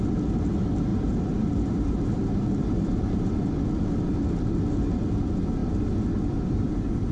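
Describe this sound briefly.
Cabin noise of a Boeing 737-700 during its landing: the CFM56-7B jet engine and rushing airflow, heard from a seat beside the engine as a steady, loud low rumble.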